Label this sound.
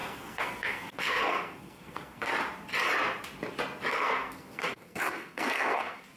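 stirring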